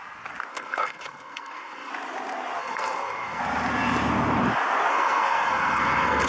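Handheld camera handling: a sharp click about half a second in and a few lighter clicks, then a steady rushing noise that slowly grows louder, with low rumbling on the microphone twice.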